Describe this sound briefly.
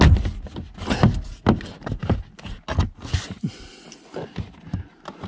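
Hands working a Nissan Qashqai's plastic interior trim and wiring.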